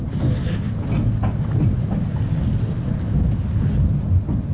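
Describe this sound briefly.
A 71-931M Vityaz-M low-floor tram running along the line, heard from on board: a steady low rumble of wheels on the rails, with a few clicks over the track and faint whining tones now and then.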